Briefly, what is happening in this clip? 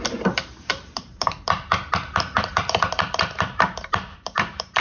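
Wooden mallet knocking wooden balls through the holes of a wooden pound-a-ball toy. The balls roll and clatter down its zigzag wooden ramps in fast runs of clicks, with a few louder knocks between the runs, several times over.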